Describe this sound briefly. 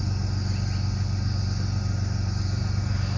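A flock of bohemian waxwings giving continuous high, thin trilling calls over a steady low hum.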